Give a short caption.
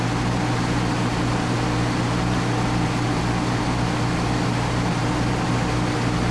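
Aquarium pump humming steadily.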